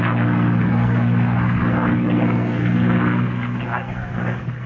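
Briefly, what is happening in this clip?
P-51D Mustang's Packard V-1650-7 Merlin V12 engine droning as the fighter flies past.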